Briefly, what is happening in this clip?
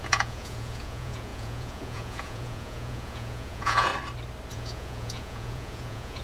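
Small metal clicks.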